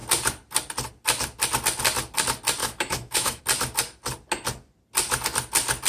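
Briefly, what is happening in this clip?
1926 Underwood four-bank portable typewriter being typed on steadily.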